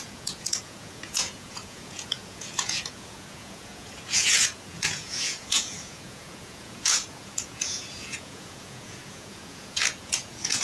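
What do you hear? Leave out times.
Stiff clear plastic sheet (gelatin paper) being handled and flexed on a table.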